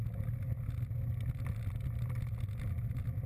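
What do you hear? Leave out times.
Steady engine and road rumble from a moving vehicle.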